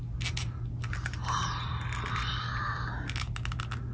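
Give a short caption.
Handling noise from a plastic toy crocodile figure being posed by hand: scattered small clicks as its jaw and limbs are worked.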